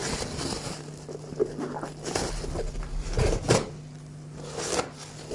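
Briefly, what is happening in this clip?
Rustling and crinkling of a blanket and paper towel being handled, with scattered soft knocks, over a low steady hum.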